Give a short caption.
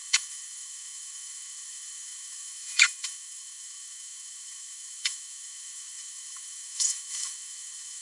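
A few short, sharp clicks, likely from a computer mouse, spread over near-silence.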